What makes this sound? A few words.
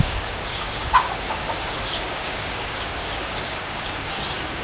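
wind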